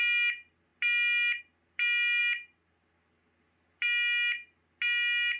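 First Alert wireless smoke alarm with voice sounding its horn in the temporal-three evacuation pattern. It gives three shrill half-second beeps a second apart, pauses, then starts three more.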